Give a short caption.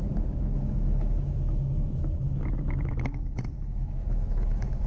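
Jeep Renegade driving on a dirt road: a loud, steady rumble of tyres and engine, with a few short sharp clicks scattered through it.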